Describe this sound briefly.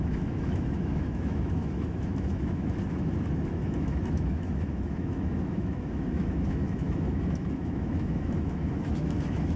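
Cabin noise aboard an Airbus A380 moving on the ground: a loud, steady low rumble from its Engine Alliance GP7270 engines and wheels.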